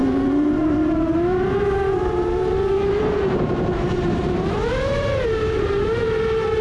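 HGLRC Rekon 6 FPV quadcopter's motors and propellers whining at a steady pitch that sags and climbs with throttle changes, with a quick rise and fall about five seconds in, over a low rushing noise.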